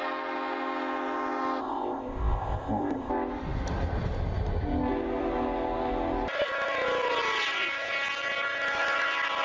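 Diesel locomotive air horn sounding a multi-note chord in several blasts, long, short and long, as the train passes close by with a low rumble. Partway through the sound changes abruptly to another locomotive's horn over the rushing noise of a train plowing through snow.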